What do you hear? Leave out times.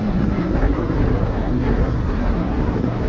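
Steady wind buffeting the microphone on the deck of a moving cruise ship: a heavy, low rush with no distinct events, with the wash of the open sea under it.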